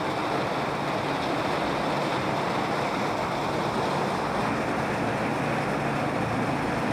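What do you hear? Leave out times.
Heavy rain pouring steadily onto a corrugated metal roof and the road, a dense, even hiss.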